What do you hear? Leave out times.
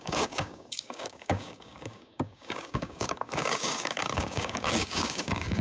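Knife cutting and tearing into a cardboard toy box, with plastic packaging crinkling.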